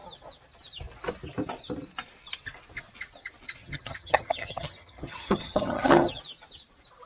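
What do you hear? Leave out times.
Chickens clucking on and off, among many short taps and clicks.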